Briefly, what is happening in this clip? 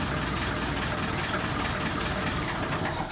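Ford 2712E six-cylinder industrial diesel engine running steadily just after a first start following an impeller and fuel filter change.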